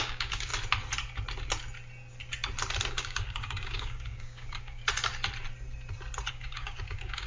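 Typing on a computer keyboard: runs of quick keystroke clicks with short pauses between them.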